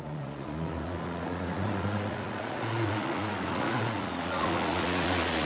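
An old sedan's engine running steadily as the car drives along a dirt road, with a hiss of tyre and road noise growing near the end.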